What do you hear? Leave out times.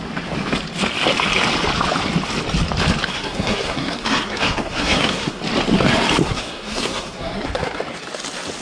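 Mountain bike being ridden along a muddy trail: continuous noise of tyres rolling over dirt and through wet mud, with frequent small rattles and knocks from the bike over rough ground.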